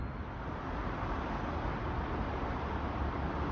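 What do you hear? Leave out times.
Road traffic noise.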